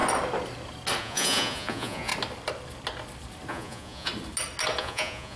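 A metal wrench or socket clinking and clicking on golf cart battery terminal bolts as they are snugged down: irregular sharp metallic clicks, a few in quick succession near the end.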